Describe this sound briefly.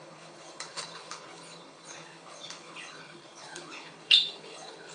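Small screwdriver and fingers fastening a wire end under a screw on a foam-board traffic-light kit: faint scratching and light clicks.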